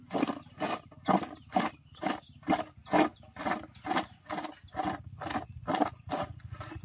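Green mango pieces tossed and turned by hand in a steel plate with salt and turmeric, a regular clatter and rustle about twice a second.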